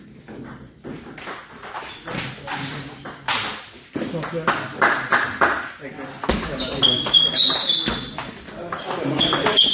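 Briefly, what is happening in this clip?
Table tennis ball clicking back and forth off paddles and table in a series of rallies, with short sneaker squeaks on the sports floor during the faster exchanges.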